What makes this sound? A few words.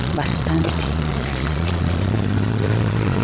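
vehicle engine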